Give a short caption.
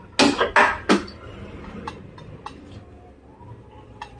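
Ice cubes tipped from a plastic ice tray into a plastic tub of water, landing with several splashy bursts of clattering and splashing.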